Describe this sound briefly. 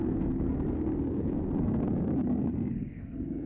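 Go-kart engine heard from onboard, running hard on the straights and dropping back briefly each time the driver lifts for a corner, several times.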